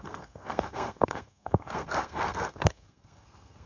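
Close rustling and scraping with several sharp knocks, stopping about three seconds in, leaving faint room tone.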